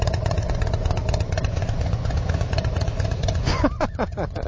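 Motorcycle engine running steadily, a low rumble throughout, with a few short falling-pitch sounds about three and a half seconds in.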